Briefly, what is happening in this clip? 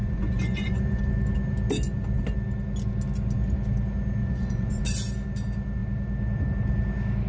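Steel tow chain clinking and rattling in scattered sharp knocks as a J-hook axle chain is worked loose, over the steady low drone of an idling truck engine.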